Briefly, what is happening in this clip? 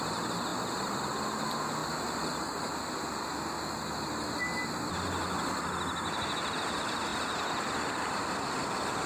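Jungle crow (Corvus macrorhynchos) calling.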